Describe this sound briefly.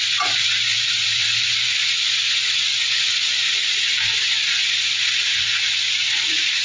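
Ivy gourd greens, potatoes and aubergine frying in oil in a metal kadai, with no water added: a steady sizzle while a metal spatula stirs and scrapes through them.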